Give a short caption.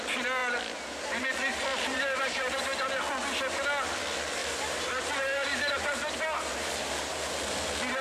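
Autocross race car engines revving on a dirt circuit, their pitch repeatedly rising and falling as they accelerate and shift, mixed with voices in the crowd.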